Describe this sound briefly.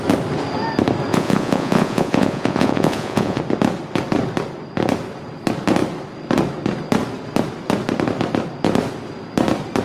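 Aerial fireworks shells bursting in a display.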